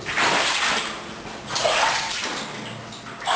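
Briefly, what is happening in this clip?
Footsteps wading through water on a flooded mine-tunnel floor.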